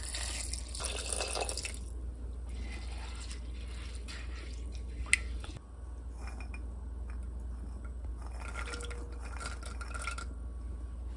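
Liquid poured into an enameled cast-iron rice pot of raw rice and diced vegetables, then stirred in with a spoon, with one sharp click about five seconds in.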